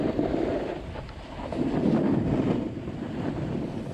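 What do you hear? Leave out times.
Wind buffeting the microphone of a camera carried down a ski slope at speed.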